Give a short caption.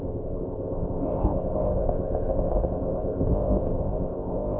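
Floodwater rushing and gurgling through leaf debris into a clogged street drain as it is cleared by hand.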